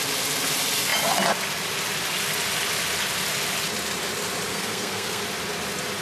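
Ramen noodles sizzling in a hot pan of garlic olive oil and starchy pasta water as the sauce reduces and thickens: a steady hiss that steps down slightly about a second in.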